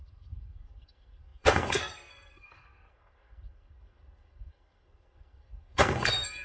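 Two single pistol shots from a Polymer80-framed Glock 19 in 9mm, fired about four seconds apart as slow aimed fire. Each shot is a sharp report followed by a brief ringing tail.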